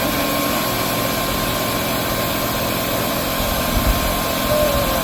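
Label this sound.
laser cutter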